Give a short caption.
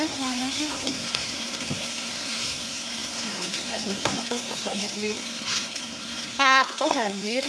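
Fried rice with bean sprouts and egg sizzling steadily in a nonstick frying pan, stirred and tossed with a slotted nylon spatula that scrapes and taps against the pan.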